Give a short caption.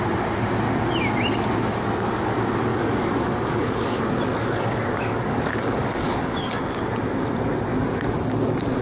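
Outdoor ambience: a steady high-pitched insect drone runs throughout, with birds chirping here and there over a low steady rumble.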